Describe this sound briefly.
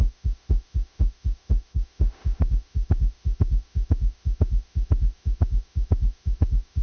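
Rapid heartbeat heard through a stethoscope with a summation gallop: the third and fourth heart sounds merge into one loud extra sound in diastole.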